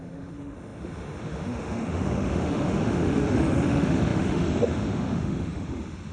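Sea wave breaking and washing up the beach, the rush of surf building over a few seconds and then dying away.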